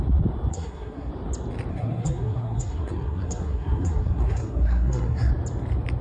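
Outdoor ambience: a steady low rumble, like wind on a phone microphone, with short, high-pitched bird chirps repeating about twice a second.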